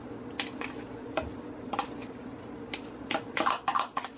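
Wooden spoon scraping and knocking against the rim of a bowl as thick ketchup is scraped out, with scattered clicks and a louder run of knocks about three and a half seconds in. A steady low hum runs underneath.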